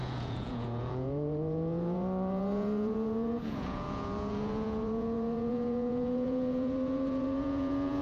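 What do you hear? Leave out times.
Motorcycle engine heard onboard at full throttle on a racing circuit, climbing in pitch through the gears with a sudden drop at each upshift.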